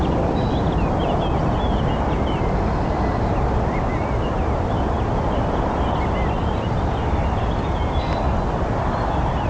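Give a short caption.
Many short, high bird calls, scattered densely throughout, over a steady rushing background noise on an open river gravel bed.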